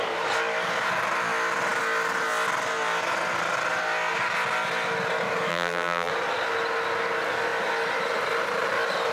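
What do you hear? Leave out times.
Supercharged Holden Commodore burnout car's engine held at steady high revs with its tyres spinning, running on without easing off because the accelerator is stuck open.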